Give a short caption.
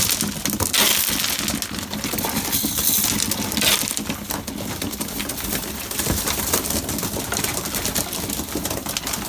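Young racing pigeons crowding and scrambling in a wooden feeding tray: flurries of wing flaps over a dense patter of small clicks and scuffles, with some cooing.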